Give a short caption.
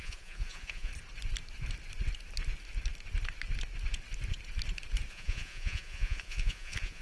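A yellow Labrador retriever running through dry leaf litter, heard from a camera strapped to her back: steady thumping of her strides and body movement, with crackling and rustling of leaves underfoot.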